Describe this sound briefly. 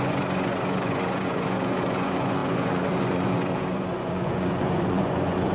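Airbus Helicopters H225M Caracal, a twin-turbine military helicopter, flying low and close.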